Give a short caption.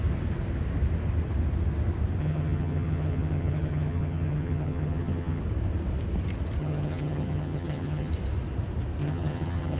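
Freight train cars rolling past: a steady low rumble of wheels on the rails.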